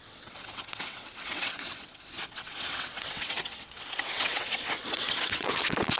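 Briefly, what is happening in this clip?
Dry leaf litter and feathers rustling and crackling as a shot junglefowl is handled on the ground.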